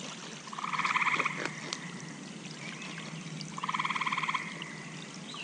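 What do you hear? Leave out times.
Steady trickle of pond water through a leak in a beaver dam, under frog calls.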